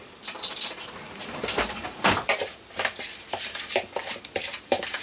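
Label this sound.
cutlery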